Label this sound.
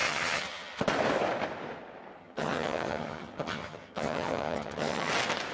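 fireworks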